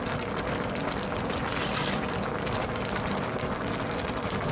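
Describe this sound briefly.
Bulgogi-mushroom hot pot broth simmering in a wide stainless-steel pot, a steady fizzing crackle of bubbles.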